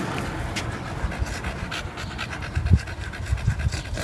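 Staffordshire bull terrier panting, faint, quick and even: a dog tired out from a walk.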